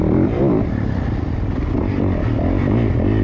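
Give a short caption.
Dirt bike engine pulling away from near standstill.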